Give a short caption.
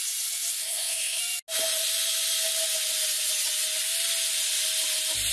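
Angle grinder with a flap disc running against a steel sword blade, grinding off rust: a steady hiss with a thin steady whine.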